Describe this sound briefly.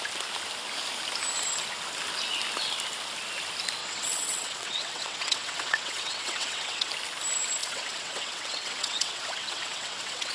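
Steady outdoor background hiss.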